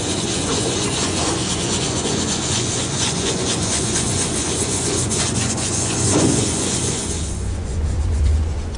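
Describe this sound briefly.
Scotch-Brite abrasive pad scrubbing an aluminum valve cover, working anti-corrosive gel in to strip fuzzy corrosion: a steady scratchy rubbing.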